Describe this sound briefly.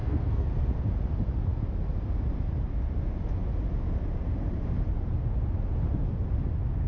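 Steady road and wind noise of a car driving: a continuous low rumble with a hiss over it.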